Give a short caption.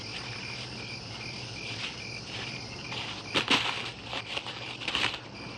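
Crickets chirping in the night woods.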